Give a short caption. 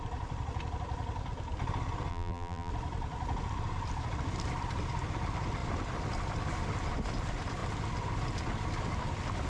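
Motorcycle engine running steadily while riding, with a heavy low rumble of wind on the camera's microphone. The sound changes abruptly several times where shots are cut together.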